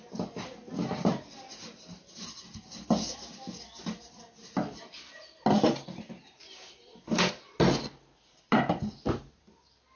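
Wooden rolling pin and hands working pastry dough on a wooden board: irregular soft knocks, rolls and rubs, with several sharper wooden knocks in the second half.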